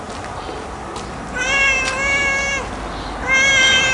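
A tabby-and-white domestic cat meowing twice: two long meows of about a second each, held at an even pitch.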